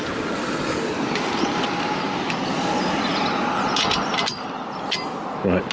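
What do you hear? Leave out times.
Steady rushing noise that swells slowly.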